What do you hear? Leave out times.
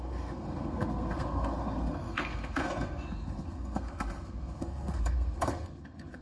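Skateboard wheels rolling on concrete paving with a steady low rumble. Sharp clacks of the tail popping and the board landing during flat-ground tricks break into it.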